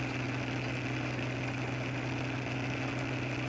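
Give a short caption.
Motor scooter engine running steadily under way, a constant low drone.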